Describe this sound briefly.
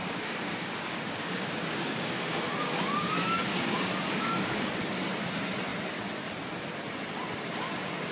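Surf breaking and washing over a lava-rock shoreline.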